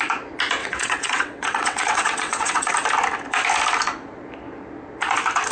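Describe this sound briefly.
Havit HV-KB378L mechanical keyboard keys being pressed.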